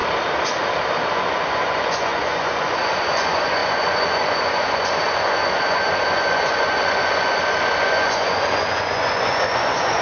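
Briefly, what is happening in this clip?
EMD SD40-2 diesel-electric locomotives running at close range.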